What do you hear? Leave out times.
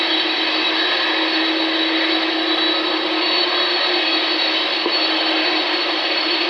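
Boeing 747-400's jet engines running at taxi power: a steady whine over a low hum.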